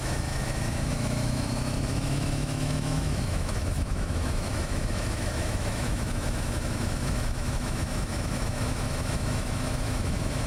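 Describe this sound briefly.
Motorcycle engine running on the road, heard from a camera on the handlebar mirror.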